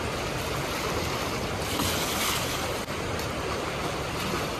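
Shallow river water running steadily, with two short splashes about two seconds in as water is scooped up in a plastic bucket.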